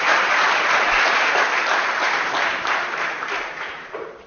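Audience applauding, a dense patter of many hands clapping that thins out and dies away over the last second or so.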